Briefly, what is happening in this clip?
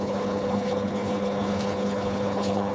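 Milling machine fly cutter taking a light skim cut across a metal block, a steady hum with a fast rattle from the single cutting tool.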